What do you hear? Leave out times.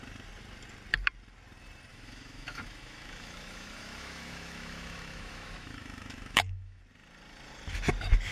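Honda 450 ATV's single-cylinder engine running at riding speed.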